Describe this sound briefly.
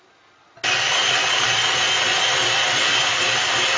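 Electric hand mixer running at a steady speed, its beaters creaming butter and cream cheese in a glass bowl.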